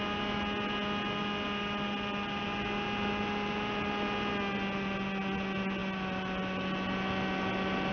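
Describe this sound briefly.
Electric motor and propeller of a Tek Sumo flying wing running steadily in flight, heard close up from the onboard camera as a loud whine over a rush of air; the pitch eases down slightly over the stretch.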